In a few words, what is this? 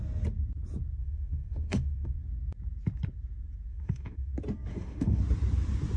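power seat motor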